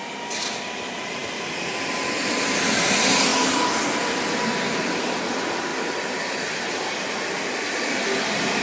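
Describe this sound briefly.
Newag Impuls 31WE electric multiple unit passing close on the near track.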